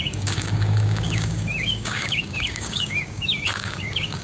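Small birds chirping over and over in short, bending notes, with a few footsteps on a gravel path.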